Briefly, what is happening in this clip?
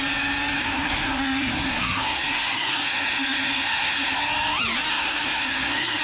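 FPV quadcopter's brushless motors and propellers running with a steady whine, the pitch dipping and swooping back up several times as the throttle is worked.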